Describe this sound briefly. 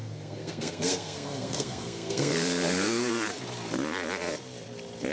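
Off-road motorcycle engine revving as the bike rides past close by.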